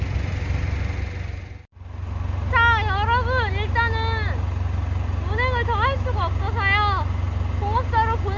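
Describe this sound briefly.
Flatbed tow truck's engine running steadily at idle while a car is loaded up its steel deck, with a few sharp metallic knocks along the way.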